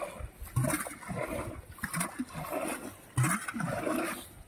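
Shallow muddy pond water sloshing and splashing in a string of irregular bursts, the strongest about three and a half seconds in.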